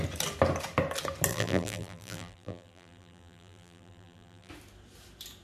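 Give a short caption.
Wooden pestle and spoon working wet salad ingredients in a wooden mortar.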